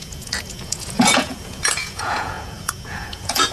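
Crockery and glass clinking: a handful of short sharp clinks, with a soft rustle in the middle, as sugar is put into a glass of water.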